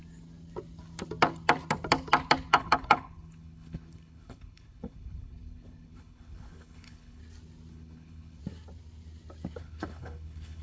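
A rapid run of about ten sharp knocks, about five a second, lasting around two seconds, followed later by a few scattered lighter knocks, over a steady low hum.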